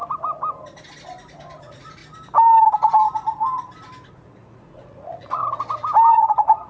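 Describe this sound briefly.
Zebra dove (perkutut) cooing repeatedly.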